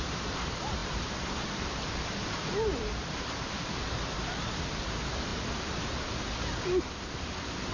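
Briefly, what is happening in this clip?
Steady rushing of a waterfall pouring into its plunge pool, with a few brief faint high notes over it.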